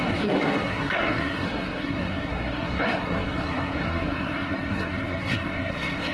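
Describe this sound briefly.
Heavy steel ramp rails being handled and set down.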